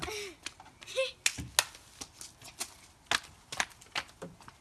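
Irregular sharp knocks and taps, about ten of them, from children climbing and moving on a plastic backyard play structure with a slide.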